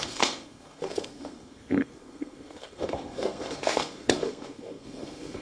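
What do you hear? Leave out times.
Footsteps crunching and crackling over scattered broken wood and debris on a hard floor, in irregular steps.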